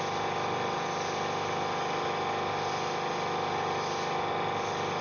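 Duramax V8 diesel running steadily on a test stand, held at a constant speed during a fuel rail test.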